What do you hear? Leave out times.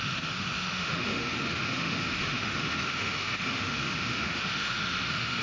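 Onboard sound of a motorcycle riding at road speed: the engine running steadily under a constant rush of wind.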